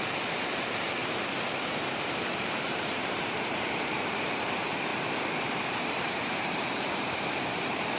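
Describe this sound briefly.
Waterfall and water rushing down bare rock slabs, a steady, unbroken rush of falling and sliding water.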